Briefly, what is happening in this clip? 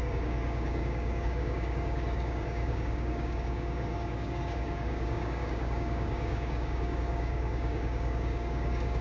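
Semi truck's diesel engine and tyre noise droning steadily inside the cab while cruising, with a low rumble and a constant hum.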